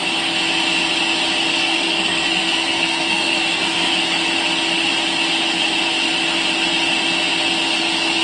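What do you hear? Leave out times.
Horizontal band sawmill running with its blade cutting lengthwise through a log: a steady machine noise with a constant hum.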